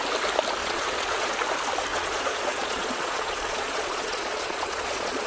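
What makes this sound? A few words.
stream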